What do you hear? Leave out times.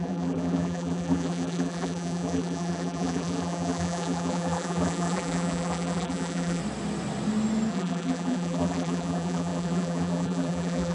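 Cabin noise of a de Havilland DHC-6 Twin Otter floatplane on its landing run on water: the steady drone of its two PT6A turboprop engines with a high turbine whine that drifts slightly in pitch, over the rush of spray off the floats.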